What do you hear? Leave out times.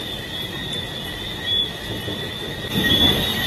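Night insects: a steady high trill.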